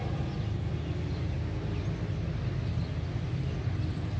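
Steady low rumble of an approaching diesel locomotive hauling an express passenger train.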